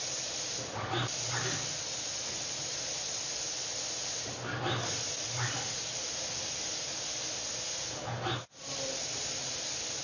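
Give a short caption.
Automated hard-drive screwdriving robot cell running.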